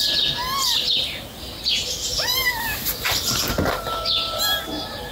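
Kittens mewing faintly: a few short, high-pitched mews.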